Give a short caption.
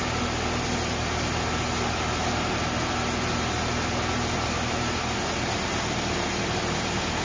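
Portable hammer mill grinding hay as it is forked into the feeder, running steadily along with the engine that drives it.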